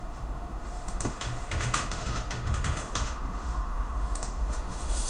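Typing on a computer keyboard: a run of irregular key clicks as text is entered into a form.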